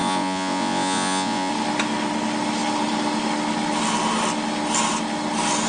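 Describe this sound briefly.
Small electric wood lathe running with a steady hum as a turning tool works the spinning cherry-wood handle blank.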